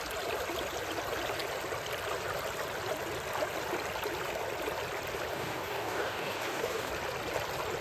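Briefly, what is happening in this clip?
River water rushing steadily over a weir of stacked riverstones just below the surface, breaking white over the stones.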